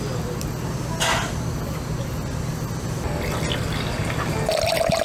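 Red wine pouring from a bottle into a wine glass, splashing loudly as the glass fills, starting near the end. Before it comes a knife click on a wooden cutting board and a brief swish from slicing grilled steak.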